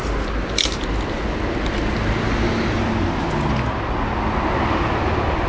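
Steady low rumble of background city traffic, with one sharp click about half a second in.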